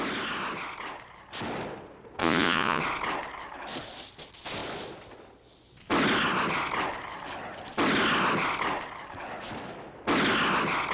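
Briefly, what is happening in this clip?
An exchange of gunfire.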